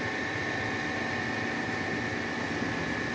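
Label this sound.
milling machine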